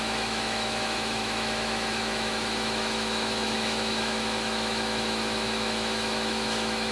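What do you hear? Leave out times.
Steady electrical hum made of several constant tones over a faint hiss.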